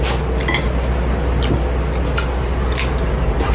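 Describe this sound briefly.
Chopsticks clicking and tapping against plates, bowls and a plastic food tray at a meal, with soft eating sounds between the clicks.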